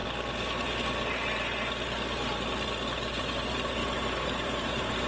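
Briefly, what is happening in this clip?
Truck-mounted borewell drilling rig running steadily.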